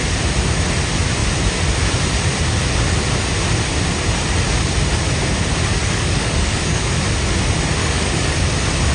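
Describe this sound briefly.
Upper Falls of the Yellowstone River: a loud, steady, unbroken rush of falling and churning water, with a deep low rumble under the hiss.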